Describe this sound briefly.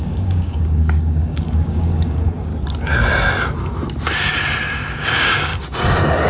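A person breathing heavily and sighing through the nose in a few slow swells, with a few faint clicks of small parts being handled, over a low steady hum.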